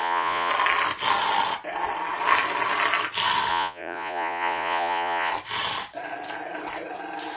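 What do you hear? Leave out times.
Rottweiler growling without let-up while its nails are clipped, an aggressive protest at the nail trim.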